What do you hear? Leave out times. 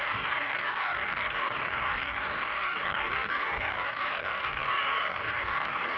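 Steady rush of wind over a motorcycle-mounted camera at road speed.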